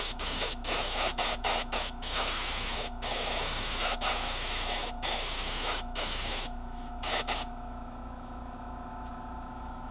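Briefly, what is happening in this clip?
Gravity-feed airbrush spraying paint.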